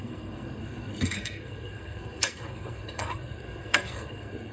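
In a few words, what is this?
pan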